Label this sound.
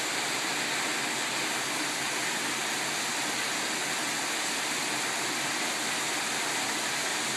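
noise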